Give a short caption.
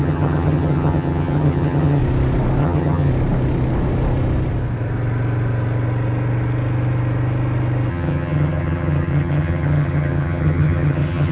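A vehicle engine running at a steady speed, a continuous low hum.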